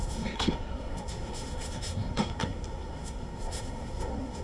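Objects being handled by hand: a few sharp clicks and knocks, the loudest about half a second in and two more about two and a half seconds in, with faint rubbing and taps between.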